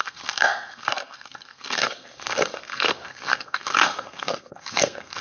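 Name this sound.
dog chewing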